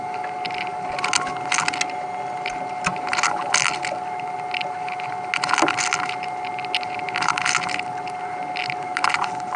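Hard plastic Lego Technic parts clicking and clacking in scattered groups of sharp clicks as clutch gears are pulled off and pushed onto an axle in the test rig, over a faint steady whine.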